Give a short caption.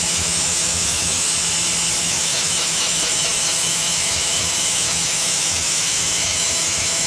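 Electric angle grinder running steadily with its disc pressed against steel, grinding the aluminized coating off an exhaust-pipe stake pocket so it will weld cleanly.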